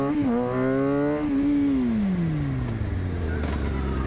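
Motorcycle engine pulling up through the revs. About a second and a half in the throttle closes, and the engine note falls steadily as the bike slows, settling into a low steady drone over wind noise.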